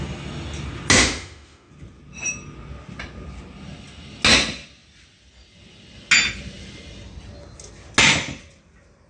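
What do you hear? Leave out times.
Hammer blows on a truck wheel rim while the lock ring is knocked off by hand.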